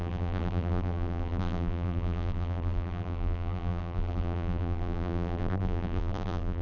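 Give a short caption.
Wind buffeting the microphone while riding, over a steady low rumble of traffic.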